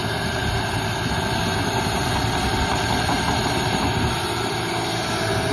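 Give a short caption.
John Deere 700K crawler dozer's diesel engine running under load as it pushes fill dirt with its blade, with the clatter of its steel tracks.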